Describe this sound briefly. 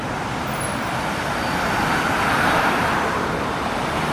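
City road traffic: cars and vans driving past on a multi-lane street, a steady hum of tyres and engines that swells several times as vehicles pass close.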